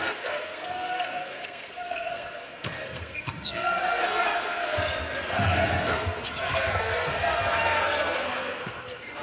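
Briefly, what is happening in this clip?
Arena sound of a volleyball rally: the ball being struck and landing with several thuds over a noisy, shouting crowd.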